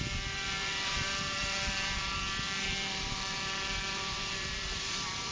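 A paramotor's engine and propeller running steadily overhead in flight, a hum with many evenly spaced tones, with wind rumbling on the microphone.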